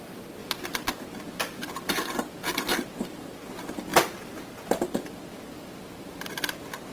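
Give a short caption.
Metal bolts clicking and clinking irregularly as they are handled and slid through the holes in an AndyMark Toughbox gearbox's aluminium side plates.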